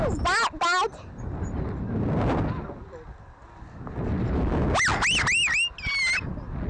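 A child shrieking and squealing in high-pitched, arching cries, a few right at the start and another run of them about four and a half seconds in, while riding a playground swing that is being pushed. Between the shrieks there is a surging rumble of wind on the microphone from the swinging motion.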